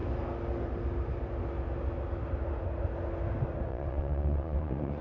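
Diesel locomotives pulling a loaded coal train pass by with a steady deep engine drone. A held engine tone running over the rumble stops near the end.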